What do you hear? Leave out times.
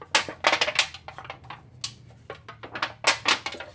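Thin aluminium sheet, cut from a large printed drink can, crinkling and crackling as it is handled and flexed, in an uneven run of sharp crackles.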